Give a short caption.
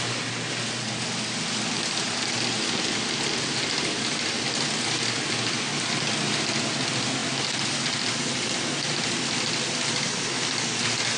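N scale model train running on the layout's track.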